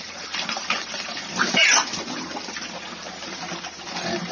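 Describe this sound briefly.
Pigs eating wet mash of pig feed, rice bran and corn from a tyre trough, with steady slurping and chewing.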